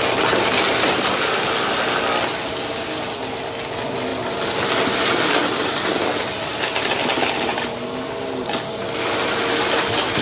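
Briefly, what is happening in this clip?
Upright vacuum cleaner running over a rug thick with grit and debris, with dense crunching and rattling as the debris is sucked up and clatters through the machine over a steady motor whine.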